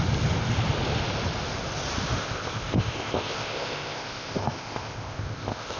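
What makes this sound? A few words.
ocean waves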